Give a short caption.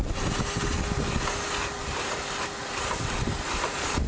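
Small car-detailing vacuum running with its nozzle against a wet evaporative cooler pad: a steady motor whine over loud rushing suction as it pulls off water and loosened calcium scale.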